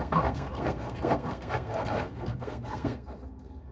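Knife slicing raw beef on a cutting board: a quick run of sawing, chopping strokes, about four a second, that stops about three seconds in.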